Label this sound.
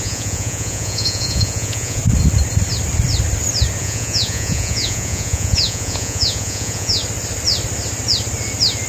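bird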